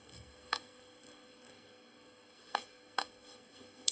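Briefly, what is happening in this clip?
Computer mouse and keyboard clicking: six short, sharp clicks at irregular spacing, over a faint steady hum.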